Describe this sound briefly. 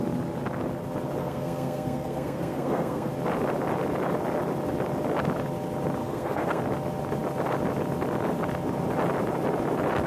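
Outboard motor running steadily at speed, with water splashing and wind buffeting the microphone in repeated gusts.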